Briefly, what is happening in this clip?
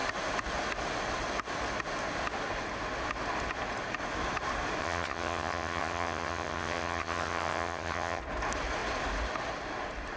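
Bicycle rolling fast on wet asphalt: a steady hiss and rattle of tyres and bike, with wind rumbling on the microphone.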